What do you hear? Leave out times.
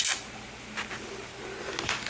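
Cats playing around a cardboard box and a plastic bag: scattered crinkles and rustles of the bag and light scratching.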